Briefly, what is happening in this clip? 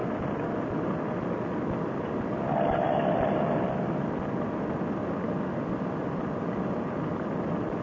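Paramotor trike's engine and propeller running steadily in flight, picked up through a Bluetooth headset microphone.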